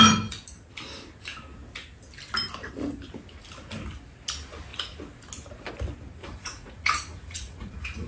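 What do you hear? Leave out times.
Spoons and chopsticks clicking and scraping against ceramic bowls during a meal: irregular light clinks.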